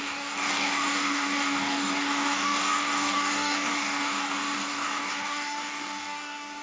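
Electric mixer grinder running with its steel jar, grinding spices into a paste: a steady motor whine and whir that gets louder about half a second in and slowly fades over the last few seconds.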